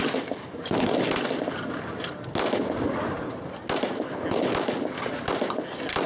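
Gunfire from firearms on a shooting range: about seven sharp shots at irregular intervals, some in quick pairs, each with a short echo.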